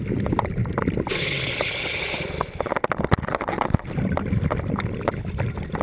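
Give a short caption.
Muffled underwater noise picked up through a camera housing: water rumbling against the housing.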